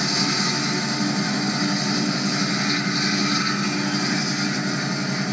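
Steady engine and road noise heard from inside a vehicle cruising along a motorway.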